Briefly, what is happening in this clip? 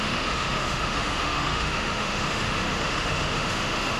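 John Deere utility tractor's diesel engine running steadily at low revs as it reverses a round baler.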